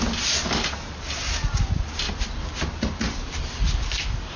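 A folding table knocking and sliding against plastic storage crates as it is pushed into an SUV's cargo area: a few sharp knocks, the loudest about three seconds in.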